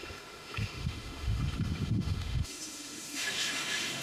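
Low, muffled bumps and knocks, then, after an abrupt change, water pouring steadily for the last second or so.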